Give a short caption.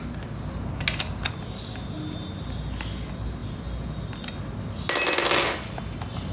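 Bosch GSB 501 500-watt impact drill in non-hammer mode, a black wood twist bit drilling into a wooden board.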